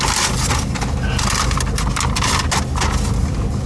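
Paper fast-food takeout bag rustling and crinkling as hands dig through it: a run of sharp crackles in several clusters, over a steady low hum.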